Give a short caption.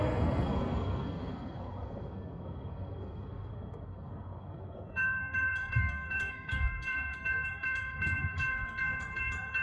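A vehicle passes and fades.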